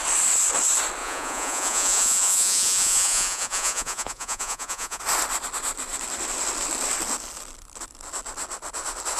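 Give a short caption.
Ink-laden bamboo calligraphy brush dragged across paper, amplified through contact microphones on the sheet: a rough scratching rub in long strokes.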